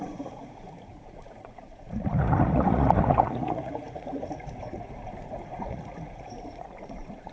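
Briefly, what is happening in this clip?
Scuba regulator breathing heard underwater.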